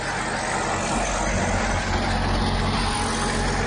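An engine running steadily at idle: a low, even hum that grows louder about a second in.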